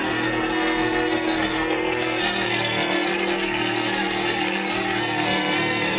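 Electric jigsaw running and cutting through the countertop, trimming the cutout for the stove wider. Its motor pitch steps down slightly about two seconds in.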